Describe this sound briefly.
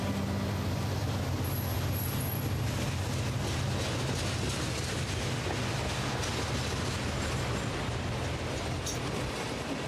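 Diesel-hauled freight train passing close by.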